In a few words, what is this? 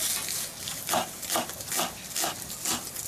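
kitchen knife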